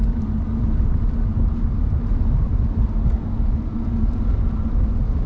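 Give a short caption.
Steady rumble of an early-1970s Peugeot UJ-10 ten-speed bicycle being ridden: tyre and road noise with wind on a bike-mounted GoPro, which sits under a wind cover.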